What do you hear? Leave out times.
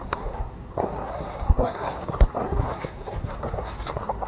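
Footsteps and rustling through dry leaves and brush, in uneven bursts with occasional sharp snaps.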